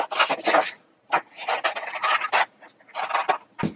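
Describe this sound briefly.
Scissors cutting out shapes from sheets of printer paper: a run of irregular snips and paper rustles.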